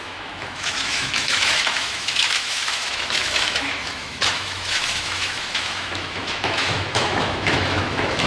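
Paper rustling and crinkling in repeated bursts, with a single sharp tap about halfway through.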